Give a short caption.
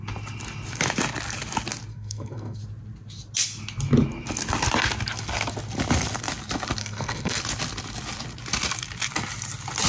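Plastic wrapping being torn off and crinkled as a sealed box of trading cards is unwrapped and opened, with sharp clicks and knocks of the cardboard box being handled.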